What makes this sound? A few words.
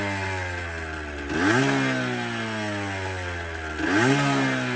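motorcycle engine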